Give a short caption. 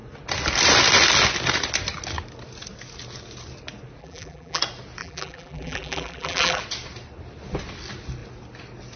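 Chopped kale leaves rustling and crinkling as handfuls are grabbed and dropped into a pot of soup.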